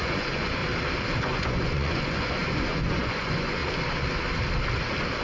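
Distant thunder rumbling low, swelling and fading through the middle, over a steady hiss of rain.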